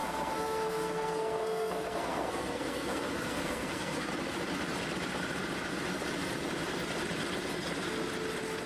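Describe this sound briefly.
Freight train rolling past with its wheels clattering over the rails, and a steady tone that comes and goes.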